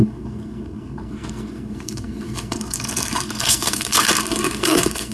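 Foil trading-card pack wrapper crinkling and tearing as it is opened by hand, building up from about three seconds in to a sharp rip about five seconds in.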